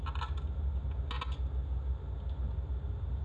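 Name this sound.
metal parts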